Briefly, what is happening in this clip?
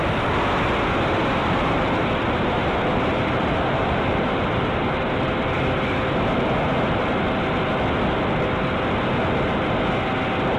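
Electric motor and propeller of a Multiplex Xeno flying wing in flight, picked up by the onboard camera: a steady drone of several tones that drift slightly in pitch, over a loud rush of wind.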